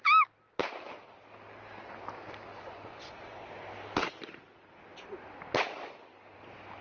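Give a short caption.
Fireworks exploding overhead.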